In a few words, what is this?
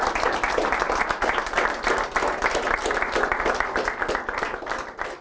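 applause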